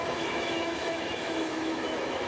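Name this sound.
train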